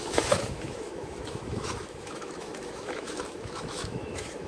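Tissue paper crinkling and a cardboard shoebox being handled as a sandal is lifted out, with a few light knocks, over a steady low background rumble.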